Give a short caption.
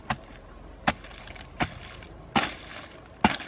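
A green bamboo pole jabbing and scraping into hard, dry soil.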